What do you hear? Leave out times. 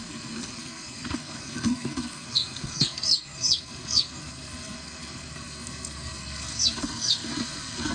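Faucet running steadily into a sink while a baby chick is rinsed under the stream. Over the water the chick gives short, high, falling peeps in several small clusters.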